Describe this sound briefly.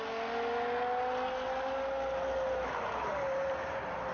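Supercar engines revving hard as the cars accelerate past one after another, the engine note climbing in pitch through the gears several times with sudden drops at the shifts.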